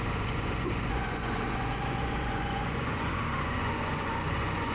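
Telehandler engine running as its boom lifts a large steel form panel on straps. The engine note changes about a second in, when the lift starts, and a thin whine runs alongside from then on.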